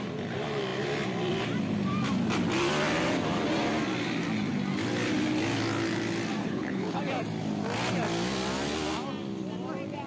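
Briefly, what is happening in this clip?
Motocross dirt bike engines revving as the bikes race past, the pitch rising and falling with throttle and gear changes.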